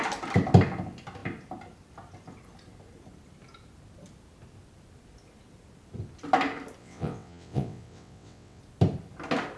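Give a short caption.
Iced water poured from a kettle into an open copper pipe. It comes as three short bouts of splashing and clattering with sharp knocks of the kettle and ice against the pipe, quiet between them.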